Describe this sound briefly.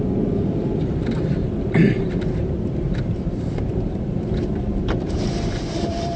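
Car moving slowly, heard from inside the cabin: a steady engine and tyre rumble.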